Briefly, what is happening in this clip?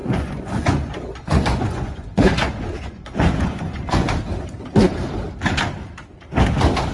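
Hydraulic lowrider car hopping.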